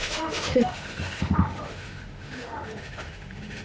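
Small plastic packet rustling as it is handled and shaken out, mostly in the first second and growing faint after, with faint voices in the background.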